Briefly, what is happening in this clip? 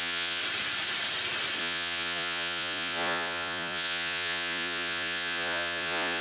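Compound bubble-film machine running steadily, rollers and drive turning.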